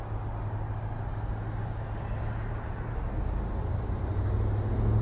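Low, steady hum of a motor vehicle engine in street traffic, growing louder near the end.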